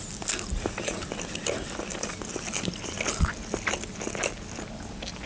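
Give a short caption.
Close-up chewing of a salmon-topped sushi roll: irregular wet mouth clicks and smacks.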